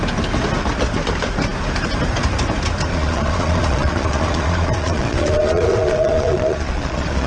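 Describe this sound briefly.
The Bug, a small 15-inch-gauge steam locomotive, running with steady rail clatter and motion noise right at the microphone.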